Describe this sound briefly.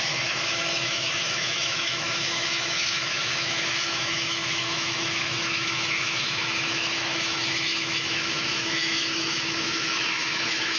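Montana Rail Link helper locomotives, an EMD SD40-2 and an EMD SD70ACe, working hard as they push a loaded coal train upgrade: a loud, steady diesel drone with a constant hum, over the rumble of the train rolling past.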